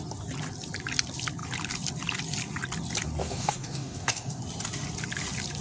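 A sand-cement block soaked in a basin of water, pressed and crumbled by hand: water sloshing and dribbling, with many small, irregular crackles and a few sharper snaps as the wet block breaks apart.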